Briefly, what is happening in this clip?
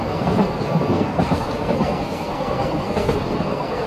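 Narrow-gauge steam train of the Vale of Rheidol Railway heard from an open carriage window, wheels clattering over the rail joints.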